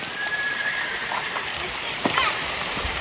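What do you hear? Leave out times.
A shallow, rocky creek running.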